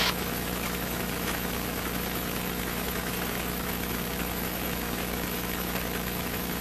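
Single-engine piston airplane's engine and propeller droning steadily, heard from inside the cockpit. Over it, a loud hiss cuts off abruptly under half a second in.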